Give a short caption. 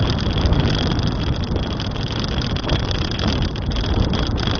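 Steady rushing wind and road noise of a moving car, heard from a camera held at the open window, with a constant high whine over it.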